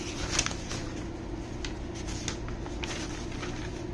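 Paper rustling and crinkling in short, scattered bursts as a printed instruction manual is leafed through, over a steady low hum.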